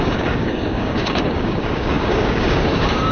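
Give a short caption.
Wind rushing over the microphone and the running noise of a single-rail roller coaster train speeding along its track.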